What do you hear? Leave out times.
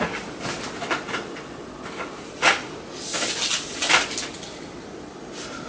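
A few soft scattered clicks and knocks.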